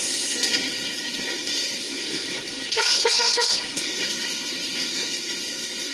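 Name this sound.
train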